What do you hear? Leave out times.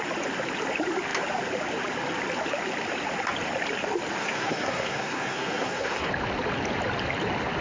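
River water flowing: a steady rushing and babbling.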